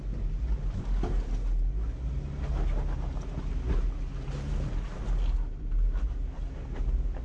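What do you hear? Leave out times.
Off-road vehicle's engine running low and steady as it crawls over rock, with frequent knocks and crunches from the tyres and chassis on the rocks.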